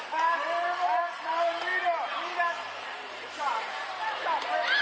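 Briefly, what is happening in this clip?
Voices talking and calling out in a large hall, over a steady low hum.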